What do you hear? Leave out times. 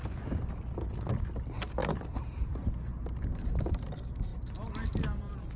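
Steady wind rumble on the microphone, with scattered light clicks and knocks from handling a fishing rod, reel and paddle aboard a kayak.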